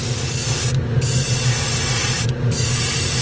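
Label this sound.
airbrush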